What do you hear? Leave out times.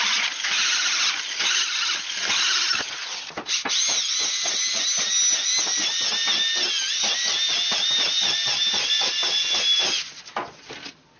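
Cordless drill boring holes through aluminum sheet, the bit squealing with a high, wavering pitch in several runs broken by short pauses.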